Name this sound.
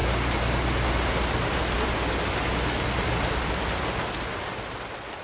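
rain, insects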